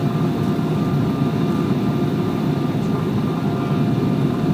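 Cabin noise of an Embraer 190 airliner on approach, heard from a window seat behind the wing: the steady, deep roar of its GE CF34-10E turbofans and the airflow, with faint steady engine tones above it.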